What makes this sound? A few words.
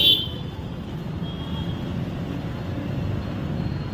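traffic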